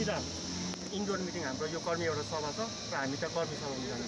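A voice speaking over a steady high-pitched hiss.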